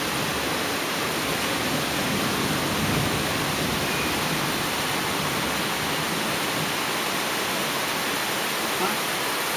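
A steady rushing noise, even throughout, with no distinct events.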